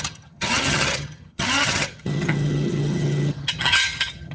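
Air impact wrench spinning lug nuts onto a car wheel in short bursts, each revving up and dropping away, then running steadily for about a second as it snugs a nut down. Near the end come metal clanks and rattles from a steel jack stand being released.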